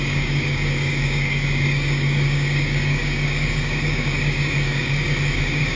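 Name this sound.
aircraft engine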